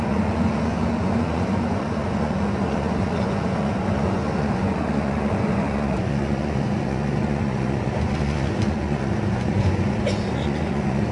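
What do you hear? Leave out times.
Steady low drone of a bus's engine and tyres on the road, heard from inside the passenger cabin.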